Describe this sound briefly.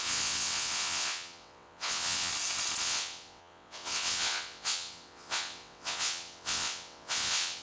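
MIG welder tack- and stitch-welding a replacement front apron onto a car's unibody frame rail.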